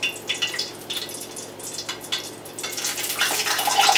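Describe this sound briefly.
Kielbasa sausage frying in hot oil in a pan.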